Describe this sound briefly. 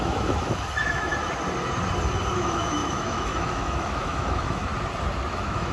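Melbourne trams at a street stop.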